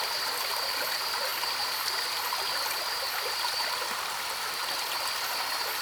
Zhonggua Rd., Puli Township - In the morning
Birds call, Cicadas cries, In the stream shore
Zoom H2n MS+XY